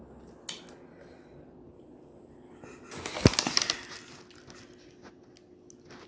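Thin plastic bag of boiled crawfish rustling and crinkling for about a second as it is handled, with a single thump in the middle. A short click comes earlier.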